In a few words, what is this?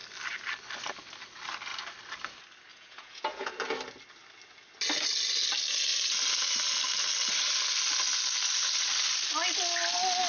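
frying fish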